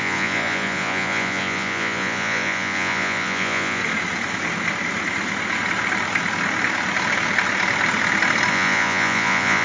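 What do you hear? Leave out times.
Chevrolet C-30's 6.2-litre V8 diesel engine idling steadily, heard close up in the open engine bay.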